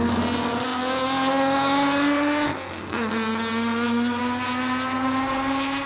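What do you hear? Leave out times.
Ferrari 275 GTB's V12 engine at racing speed, revving up in repeated rising sweeps that fall back at each gear change. The sound breaks off abruptly a few times and picks up again.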